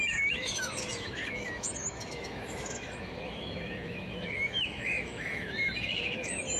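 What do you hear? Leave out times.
Small garden songbirds chirping and singing in short, varied phrases, with a faint steady background noise beneath.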